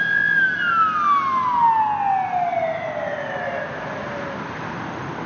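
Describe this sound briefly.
Fire apparatus sirens.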